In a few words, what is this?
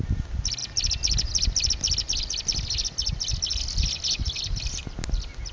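tree swallow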